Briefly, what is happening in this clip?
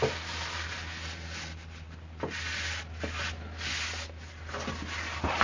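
Hands rubbing along a fold in a sheet of Strathmore 400 Series 140 lb watercolor paper, a faint swishing as the crease is pressed in gently.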